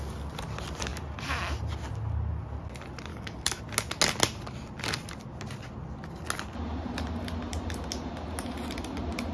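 Tissue paper and a crinkly plastic snack wrapper rustling and crackling as they are handled, with the sharpest crinkles about four seconds in, over a low steady hum.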